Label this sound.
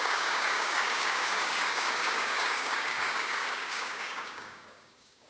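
applause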